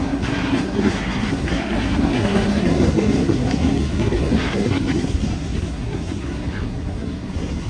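Freight cars of a long freight train rolling slowly past: a steady rumble of steel wheels on rail, with scattered clicks as wheels cross rail joints.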